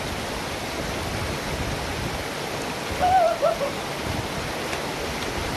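Waterfall pouring, a steady rush of falling water close by. A brief voice cuts in about three seconds in.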